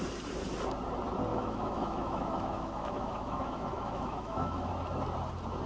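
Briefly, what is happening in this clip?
Heavy rain falling, a dense steady hiss.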